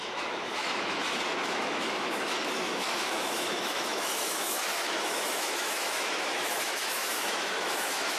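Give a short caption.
Bombardier R142 subway train pulling into an underground station and slowing to a stop. It makes a loud, steady rush of wheels and running gear with clacks over the rail joints.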